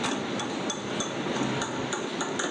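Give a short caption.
Spoon beating thick gram-flour batter in a glass bowl, with rapid, irregular clicks of the spoon against the glass and the wet churning of the batter.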